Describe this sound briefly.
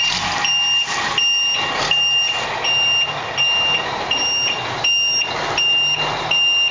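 Dump truck's engine running steadily with its bed raised.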